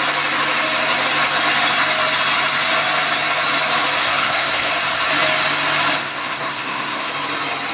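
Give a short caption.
Vertical band sawmill running and cutting through a mahogany log. A steady motor hum sits under the hiss of the blade, which grows louder and quieter in stretches as the log is fed through.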